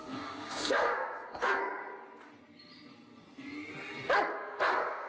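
Rottweiler barking: four loud, short barks in two pairs, each pair about two-thirds of a second apart, the first pair about a second in and the second about three seconds later.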